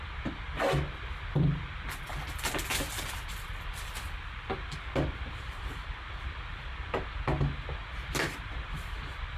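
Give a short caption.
A cardboard card box and a folding knife handled on a tabletop: irregular knocks and taps as the box is turned, lifted and set down.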